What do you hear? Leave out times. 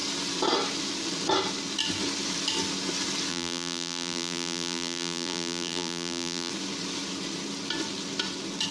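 Pieces of meat sizzling in hot oil in a wok while being stirred with a metal spatula, with the spatula scraping and tapping against the pan now and then.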